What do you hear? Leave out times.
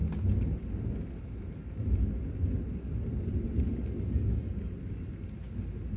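Heavy rain falling on a paved yard, with scattered sharp drops close by. A deep rumble that rises and falls runs underneath and slowly dies down.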